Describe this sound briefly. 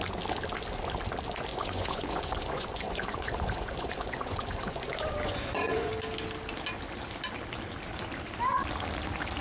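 Dough strips in tomato sauce bubbling and sizzling in a cast-iron pot.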